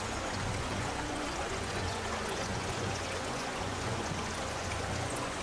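Steady, even rushing noise, like running water.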